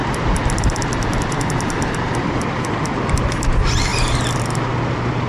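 Spinning reel ticking in quick light clicks as a hooked bass is fought, over a steady rushing background of moving water and wind with a low steady hum. The clicks thin out after about four seconds, near a brief hissy surge.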